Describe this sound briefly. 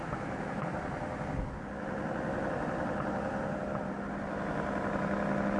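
Wide-belt sanding machine running with wooden slats passing through on its feed belt: a steady hum with a few faint ticks.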